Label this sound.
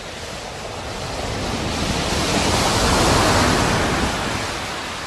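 rushing noise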